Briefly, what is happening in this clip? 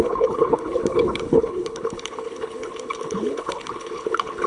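Water sloshing and gurgling around a ContourRoam2 action camera held underwater, muffled, with irregular swishes as it moves.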